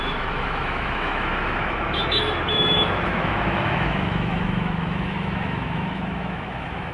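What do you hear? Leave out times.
Busy street traffic: a steady roar of passing motorcycles and a bus.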